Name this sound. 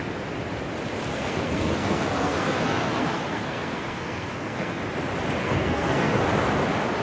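ocean waves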